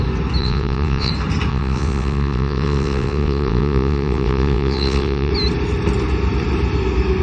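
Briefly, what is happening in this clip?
An engine idling steadily with a low hum, with a few faint bird chirps.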